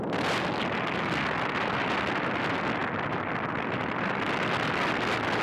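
Strong wind blowing over the phone's microphone: a loud, steady rushing noise.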